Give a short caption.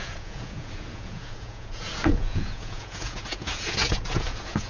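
Handling noises in a small wooden room.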